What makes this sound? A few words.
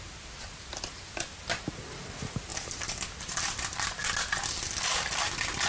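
card pack wrapper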